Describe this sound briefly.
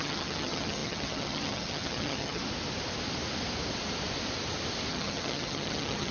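A steady, loud rushing noise with no clear pitch or rhythm.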